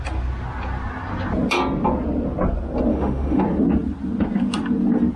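Screwdriver clicking and scraping against the plastic and metal parts of a small engine's carburetor and throttle linkage, a run of small irregular clicks and knocks. The sharpest click comes just under two seconds in.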